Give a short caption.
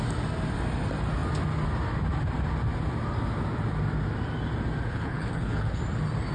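Road traffic on a city street: a steady low rumble of engines and tyres from passing cars.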